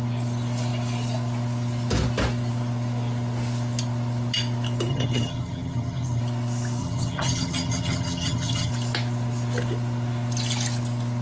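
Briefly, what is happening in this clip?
Pots, pans and utensils clinking now and then over a steady low hum, a handful of separate knocks.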